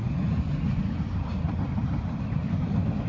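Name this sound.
freight train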